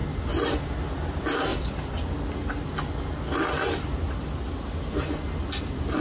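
Slurping cold buckwheat noodles from chopsticks: a series of short noisy slurps, the loudest about a second in, with smaller mouth noises near the end.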